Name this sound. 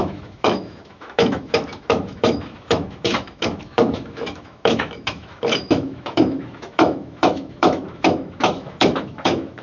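power tool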